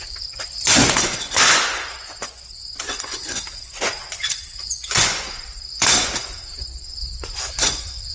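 Aluminium folding webbed lawn chair being unfolded and set down: about five sharp clanks and knocks of its metal frame. A steady high chirring of insects runs behind.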